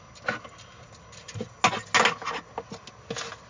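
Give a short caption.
Handling noise inside an empty wooden subwoofer enclosure: a string of clicks, knocks and light rattles.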